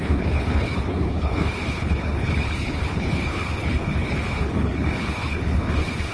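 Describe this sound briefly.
Steam locomotive rolling along yard track, heard from its front end: a loud, steady rumble of the running gear and wheels with a steady high tone above it and a few light clicks.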